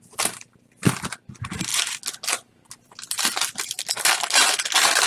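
Foil trading-card pack crinkling in the hands and being torn open, in short crackles at first and then a longer, louder run of crinkling and tearing near the end.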